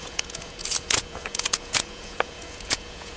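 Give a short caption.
Sharp metal clicks and short scrapes of pistol parts being handled: a Glock 22 slide, its recoil spring and the guide-rod laser being fitted back onto the frame.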